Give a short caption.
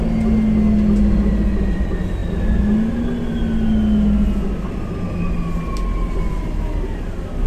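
Solaris Urbino 15 city bus slowing.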